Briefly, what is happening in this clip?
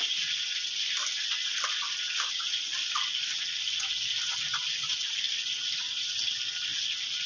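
A steady hiss with scattered light clicks and taps, as a knife cuts spring onions on a plastic cutting board.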